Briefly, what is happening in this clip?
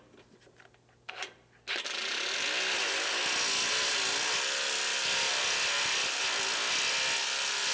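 Cordless impact driver with a 9/16 socket hammering 3/8 thread-cutting bolts into a truck frame through a skid bracket. It runs in three long stretches with short pauses and a couple of brief spurts between.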